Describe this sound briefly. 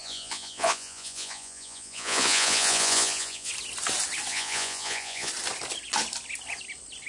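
Dry palm fronds rustling as they are moved on a small bamboo duckling pen.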